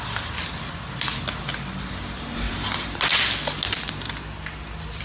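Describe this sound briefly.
A few light clinks and knocks of a glass display cover being handled and set down.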